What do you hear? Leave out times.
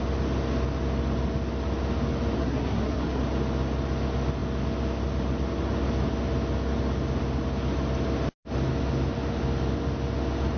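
Motorboat engine running at steady cruising speed: a loud, even low hum.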